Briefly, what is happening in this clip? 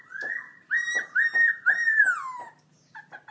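Black-throated laughingthrush singing loudly: a few clear whistles, the last one sliding down in pitch.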